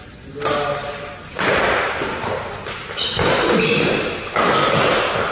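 Badminton rackets striking a shuttlecock during a doubles rally: about three sharp hits, a second or more apart, each echoing in a large hall.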